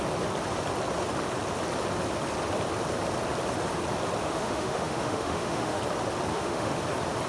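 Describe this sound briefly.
Creek water tumbling over a small rocky cascade into a shallow pool: a steady rushing splash that does not change.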